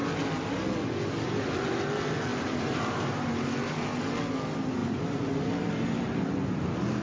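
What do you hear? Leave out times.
A field of 305 winged sprint cars racing on a dirt oval: several 305-cubic-inch V8 engines running at once, loud and steady, their pitch rising and falling as the cars go through the turns and down the straights.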